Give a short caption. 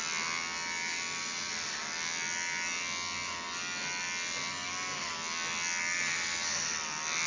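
Electric hair clipper buzzing as it cuts through hair.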